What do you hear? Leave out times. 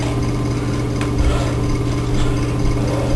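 Steady low electrical hum with a few faint knocks.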